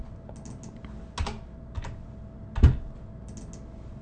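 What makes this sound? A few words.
computer keyboard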